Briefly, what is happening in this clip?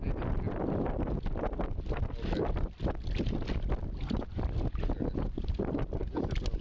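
Wind buffeting the microphone over choppy water that laps and slaps against the side of a small kayak: a steady loud rumble with frequent small splashes.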